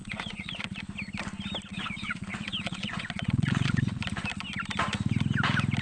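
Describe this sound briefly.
Many hens clucking and chirping continuously as they feed, with scattered sharp taps as their beaks peck black soldier fly larvae off a plastic trough. A low rumble comes and goes underneath.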